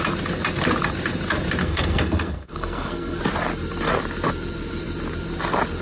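Metal trailer hitch hardware and safety chains clinking and clanking in a quick series of sharp clicks, followed by a few scattered knocks and footsteps, over a steady low hum.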